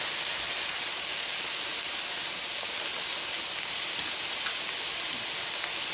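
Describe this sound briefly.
Stuffed potato croquettes (papas rellenas) frying in a pan of olive oil: a steady, soft sizzle, with a few faint clicks of kitchen tongs.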